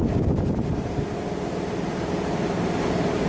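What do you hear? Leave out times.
Steady hum inside a standing Keikyu 1500-series commuter train car, its air conditioning and onboard equipment running, with several low steady tones under a hiss.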